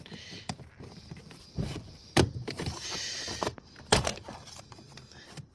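Plastic trim tool levering up a plastic door-sill trim panel: scraping and creaking plastic, with sharp snaps as its push-in stud clips pop free, the loudest about two and a half and four seconds in.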